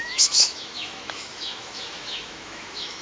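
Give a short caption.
Wild birds chirping and calling, with many short whistled notes and glides.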